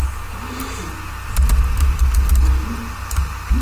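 Typing on a computer keyboard: an irregular run of keystrokes, the clicks coming with dull low thuds.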